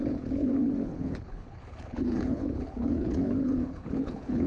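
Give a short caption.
A 300cc two-stroke enduro motorcycle ridden at low speed over a rocky trail, its engine revving up and dropping back over and over as the throttle is worked. Short knocks and rattles from the bike over the stones.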